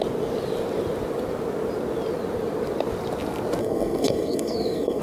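Kitchen knife cutting vegetables on a wooden chopping board: a few sharp knocks of the blade striking the board, the loudest about four seconds in.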